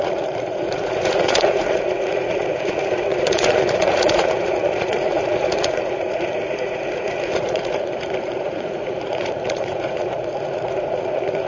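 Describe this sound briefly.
Mountain bike coasting: the rear freewheel hub buzzing steadily, with scattered knocks and rattles as the bike rides over bumps.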